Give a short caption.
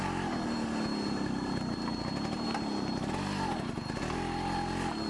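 Yamaha RX100's two-stroke single-cylinder engine running on the move over rough ground, its pitch rising and falling repeatedly as the throttle is opened and eased.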